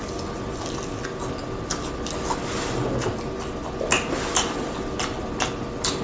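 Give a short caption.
Close-miked chewing of battered fried shrimp: irregular crisp crunches and wet mouth clicks, sometimes two or three close together.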